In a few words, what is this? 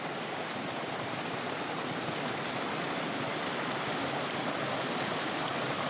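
stream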